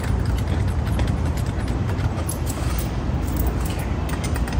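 Light, irregular metallic clicks and rattles of small hand tools and hardware being handled at a car's shifter mount, over a steady low hum.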